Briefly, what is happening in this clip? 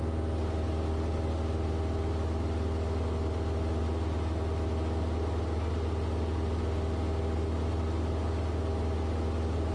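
Single-engine propeller aircraft's piston engine and propeller running steadily, heard inside the cockpit as a deep, even drone with a constant pitch.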